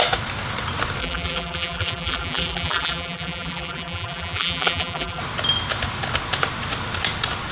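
Irregular sharp clicks and taps of a small Phillips screwdriver and tiny screws against a laptop's case as the battery screws are taken out, a few at a time with pauses between.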